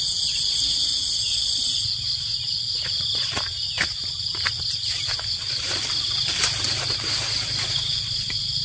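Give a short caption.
A steady chorus of insects, a continuous high pulsing buzz, with scattered short clicks and rustles of handling among branches and leaves.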